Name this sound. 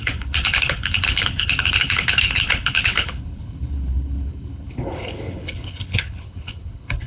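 mechanical keyboard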